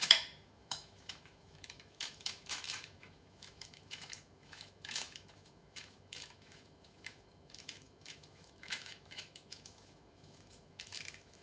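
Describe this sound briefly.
A metal spoon clinks and scrapes against a glass mixing bowl as a sticky granola mixture is scraped out.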